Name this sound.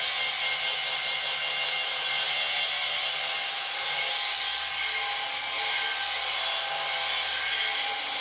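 power tools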